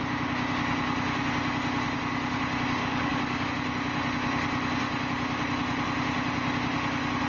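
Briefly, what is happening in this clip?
Fire engine's motor running steadily beside the microphone, a constant hum with a steady higher whine over it.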